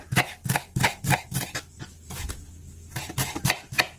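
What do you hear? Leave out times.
Kitchen knife dicing red onion on a wooden cutting board.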